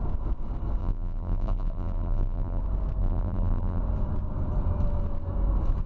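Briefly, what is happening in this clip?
Scania CityWide Euro 6 city bus with a ZF automatic gearbox, heard from inside the passenger cabin while driving: a steady low engine and road rumble.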